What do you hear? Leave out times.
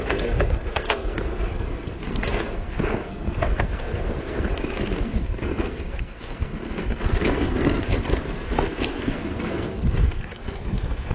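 Wind rushing over the microphone and mountain bike tyres rumbling over a dirt trail on a fast downhill run.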